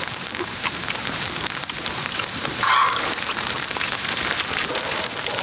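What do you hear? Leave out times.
Pork and kimchi fried rice sizzling steadily on a hot cauldron-lid griddle (sot-ttukkeong), a dense crackling hiss.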